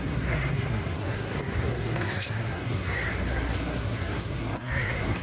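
Busy open-air market background: a steady low rumble of road traffic and engines, with scattered distant voices or calls over it.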